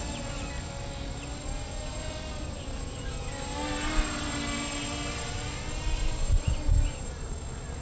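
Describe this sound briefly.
Small racing quadcopter flying: its four brushless motors (Emax 2204, 2300 kV) spinning 6-inch props give a buzzing whine whose pitch rises and falls as the throttle changes.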